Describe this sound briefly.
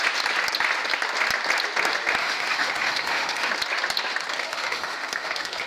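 A few short, high ringing notes.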